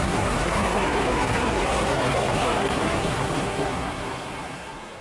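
Sea surf washing onto a beach, a steady rush that fades away over the last two seconds.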